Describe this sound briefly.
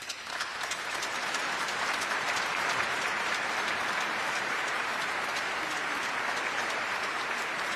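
Audience applauding: a few first claps.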